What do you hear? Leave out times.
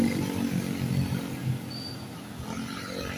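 Roadside traffic: jeepney and motorcycle engines passing, their sound rising and falling.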